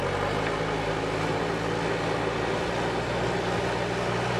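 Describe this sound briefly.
JCB 3DX backhoe loader's diesel engine working under load as it pushes and levels mud with its front bucket.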